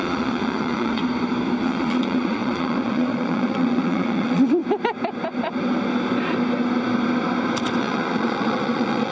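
Steady machinery hum of the International Space Station's ventilation fans and equipment, with a constant low tone. About four and a half seconds in come a brief voice sound and a few light clicks.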